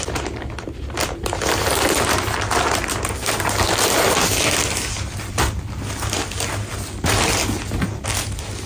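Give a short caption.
Clear plastic garment bag crinkling and rustling as it is handled and opened to take out a knit set.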